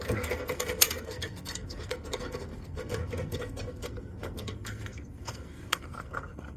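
Hand ratchet clicking in quick, irregular runs as it turns a small bolt, with pauses between strokes. A faint steady hum sits underneath.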